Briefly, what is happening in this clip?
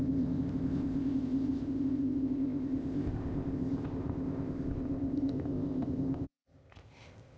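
Bass boat's outboard motor running at high speed, loud, with wind and water noise, its pitch creeping slightly upward.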